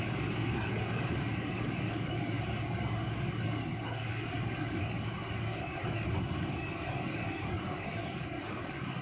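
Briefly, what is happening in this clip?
Steady machinery noise of a running cable extrusion and insulation line: a dense mechanical hum with a few steady whining tones.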